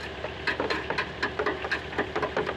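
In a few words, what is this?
brake drum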